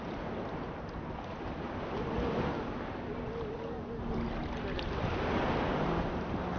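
Sea waves surging and washing up the beach, swelling to their loudest a little past the middle, with wind buffeting the microphone. A low, steady engine drone runs underneath.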